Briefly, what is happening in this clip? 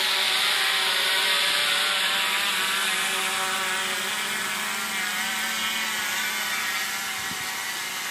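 Quadcopter's electric motors and propellers buzzing overhead, a steady hum of several tones.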